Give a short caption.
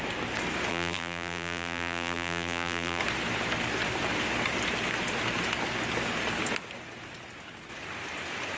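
Steady heavy rain falling, a dense hiss with scattered sharp ticks of drops striking nearby surfaces.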